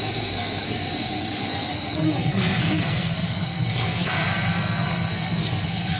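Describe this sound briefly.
A drum coffee roaster running with a steady mechanical rumble and hum and a thin, constant high whine.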